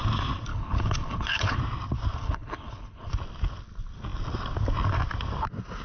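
Movement noise from a body-worn camera as its wearer walks: rustling gear and footsteps on dry dirt, over uneven wind rumble on the microphone, with a few sharp clicks.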